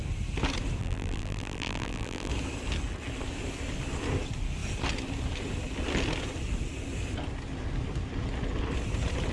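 Wind buffeting the microphone of a camera on a mountain bike ridden fast down a dirt trail, over the steady rumble of the tyres on dirt. Short rattles and knocks from the bike come every second or so.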